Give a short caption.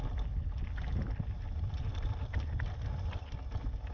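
Mountain bike riding over a rocky gravel trail: the tyres crunch over loose stones and the bike rattles with many sharp clicks and knocks, under a heavy, steady rumble of wind on the bike-mounted camera's microphone.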